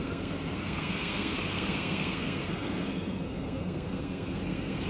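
Steady low engine rumble with an even hiss over it, and wind buffeting the microphone.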